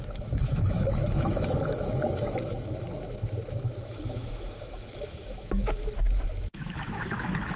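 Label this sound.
scuba bubbles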